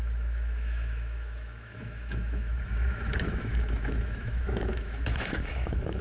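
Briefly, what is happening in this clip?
Steady low rumble of an idling off-road vehicle engine close to the microphone, mixed with wind rumble.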